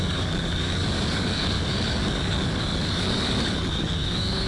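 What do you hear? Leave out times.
Four 1000 kV brushless motors and unbalanced propellers of an H-frame FPV quadcopter in flight, heard from on board. The whine rises and falls in pitch over and over as the throttle changes.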